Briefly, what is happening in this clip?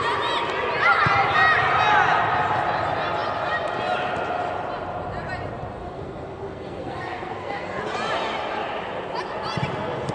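Unclear shouting from several voices, players and coaches calling across a football pitch in a large indoor hall, with the hall's echo.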